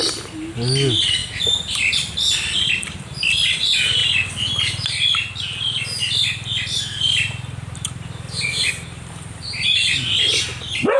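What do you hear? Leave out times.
Small birds chirping repeatedly, over soft clicks of snail shells and toothpicks being handled.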